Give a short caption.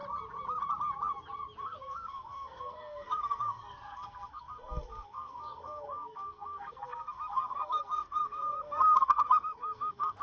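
Zebra dove (perkutut) cooing: phrase after phrase of rapid staccato, trilled coos.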